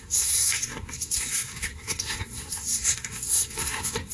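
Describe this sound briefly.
Paper being torn and peeled away by hand in many short, scratchy rips, strips pulled off a dried, glued-down paper image piece by piece.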